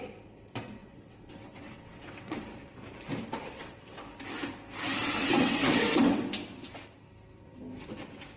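Cordless drill running for about two seconds, a little past the middle, working on a sheet-metal exhaust fan housing, with scattered knocks and handling clicks before and after.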